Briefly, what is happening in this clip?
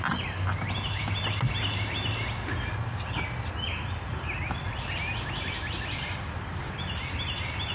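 Hand-tool handling noise at a car's coolant bleeder plug.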